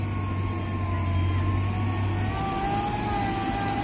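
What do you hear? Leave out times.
Heavy diesel engines of a tanker truck stuck in mud and the excavator pushing it, working under load.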